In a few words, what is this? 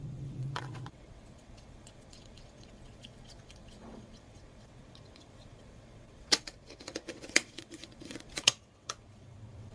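blender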